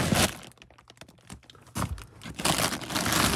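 Plastic bags and packaging crinkling and rustling as goods are rummaged through by hand, with a quieter stretch of small clicks and knocks in the middle before loud rustling again near the end.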